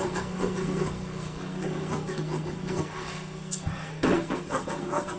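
Large tailoring scissors snipping through blouse fabric on a table, a series of faint short cuts with cloth rustling. About three and a half seconds in, a louder rustle of the fabric being handled and smoothed.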